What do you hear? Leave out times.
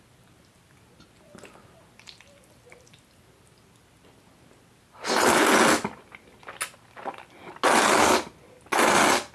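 A person eating jajangmyeon (black-bean-sauce noodles).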